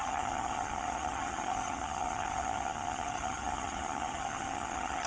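Steady hiss with a constant hum underneath and no distinct event: the background noise of an old film soundtrack heard through a screen's speakers. A couple of faint ticks come near the end.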